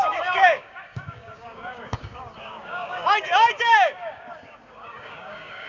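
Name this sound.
football match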